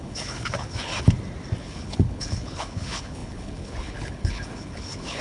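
Hands kneading sticky homemade salt dough in a stainless steel mixing bowl: faint, irregular soft pats and squishes with occasional light knocks.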